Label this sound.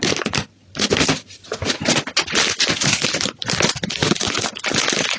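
plastic bag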